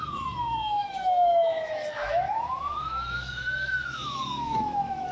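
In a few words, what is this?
siren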